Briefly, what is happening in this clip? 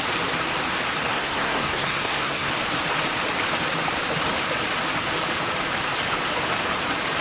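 Steady rush of flowing stream water, with a couple of light clicks.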